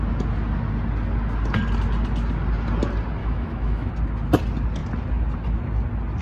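Tennis balls being hit by rackets and bouncing on the court during a doubles point: a few short, sharp pops spaced a second or more apart, the loudest about two-thirds of the way in, over a steady low outdoor rumble.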